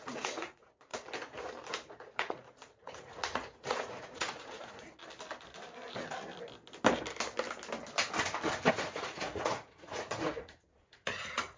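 Cardboard figure box being ripped open and the plastic packaging inside handled and pulled apart: an irregular run of crackles, rustles and sharp clicks, with two short lulls.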